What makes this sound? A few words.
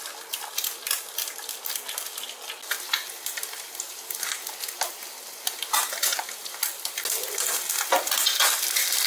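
frying pan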